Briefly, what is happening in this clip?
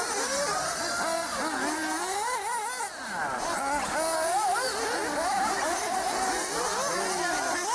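RC truggy running hard, its motor's high pitch rising and falling constantly with the throttle over a steady hiss.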